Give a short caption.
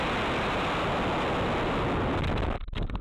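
Model rocket launch heard from the onboard camera's microphone: the Estes Cadet's C6-5 motor ignites with a sudden loud rushing roar that stays steady as the rocket climbs, with rushing air over the microphone.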